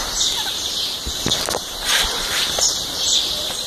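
Hens clucking faintly in the background. A few sharp knocks about one and a half seconds in, from the phone being handled.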